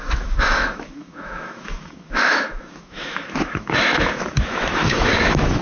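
A hiker breathing hard while climbing a steep rocky trail, with heavy breaths about every one and a half seconds. In the last couple of seconds come sharp clicks of steps or a pole striking rock.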